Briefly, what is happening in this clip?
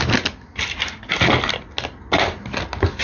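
Plastic zip-lock bags crinkling and rustling in irregular bursts as game pieces in a box insert are handled.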